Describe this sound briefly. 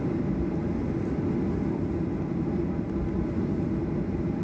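Steady cabin hum inside a Boeing 737-800, from its CFM56 engines and air conditioning, with a strong low drone and faint steady higher tones.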